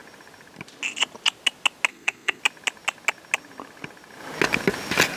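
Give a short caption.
A man imitating a chipmunk by mouth: a short high chirp that rises and falls.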